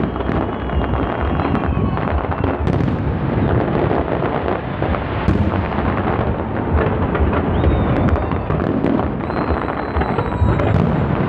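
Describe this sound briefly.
Fireworks display: aerial shells bursting in an irregular run of sharp bangs.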